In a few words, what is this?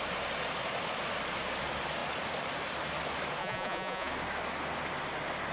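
stream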